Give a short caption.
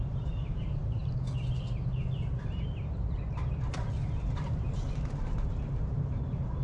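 Small garden birds chirping over and over throughout, over a steady low hum.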